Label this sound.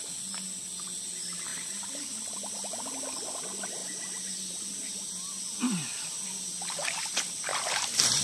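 water splashing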